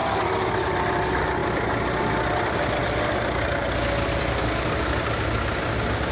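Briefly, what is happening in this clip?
Vintage tractor engines running steadily under load while pulling ploughs through the field.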